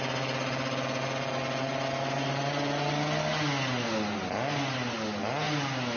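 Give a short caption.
Yamaha F1ZR two-stroke single-cylinder engine running through an aftermarket Creampie Jogja expansion-chamber exhaust, holding a steady pitch that slowly rises a little.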